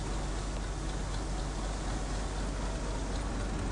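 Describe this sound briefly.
Bizon combine harvester's diesel engine running steadily under load, with the threshing and unloading machinery going, a constant low drone.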